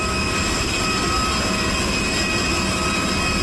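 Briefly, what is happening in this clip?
A jet airliner's turbine running steadily, a high whine over a low rumble that does not change.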